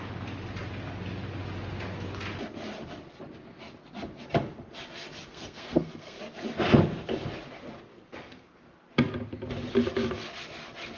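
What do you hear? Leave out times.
Irregular rubbing and scraping as a Mr. Heater Buddy portable propane heater is wiped down with a disinfecting wipe and handled on a wooden workbench, with short knocks of its plastic case against the wood.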